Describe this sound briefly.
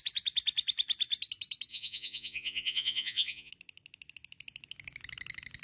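Lovebird ngekek.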